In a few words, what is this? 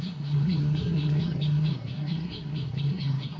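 bird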